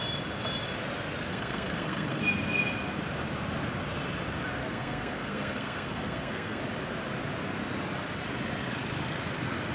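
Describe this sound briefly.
Steady din of motorbike and scooter traffic through a busy intersection, small engines running as they pass.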